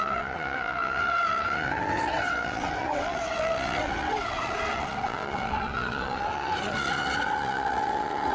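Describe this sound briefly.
Ford Mustang drift car's engine revving, its revs rising and falling again and again, with the tyres skidding and squealing through the slides.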